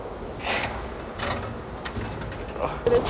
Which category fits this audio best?
Sound effects > Other mechanisms, engines, machines